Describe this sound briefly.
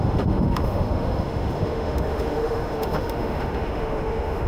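City street traffic: a steady low rumble of cars driving by.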